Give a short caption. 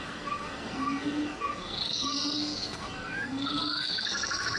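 Forest wildlife calls.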